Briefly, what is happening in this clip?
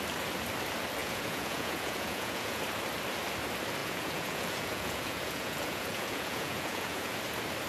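Heavy rain pouring steadily onto clay-tile and corrugated-sheet roofs, with water streaming off the eaves: a dense, even hiss that never lets up.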